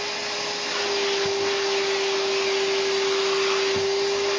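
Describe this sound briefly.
Numatic George GVE370 wet-and-dry vacuum cleaner running with a steady whine as its wet-pickup nozzle is pushed over damp carpet, sucking up spilled juice.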